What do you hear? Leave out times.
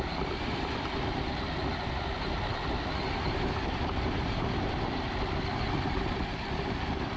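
RC scale UTV's motor and drivetrain running as it drives over dirt and grass, heard from a camera mounted on the car, with a steady hum under the tyre and chassis noise.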